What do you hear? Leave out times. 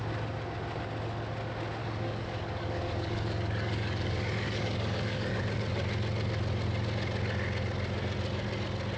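A GE ES44AC diesel locomotive's V12 GEVO engine working steadily as it pulls a string of tank cars and hoppers past, with the rumble of wheels rolling on the rails.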